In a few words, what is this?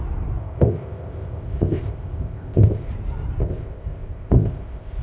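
footsteps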